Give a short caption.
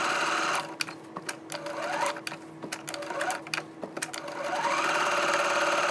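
Domestic sewing machine stitching steadily.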